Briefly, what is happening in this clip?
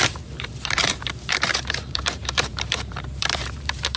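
Scuffle hoe blade scraping through loose dirt in quick, irregular strokes, crunching and tearing as it rips crabgrass out roots and all.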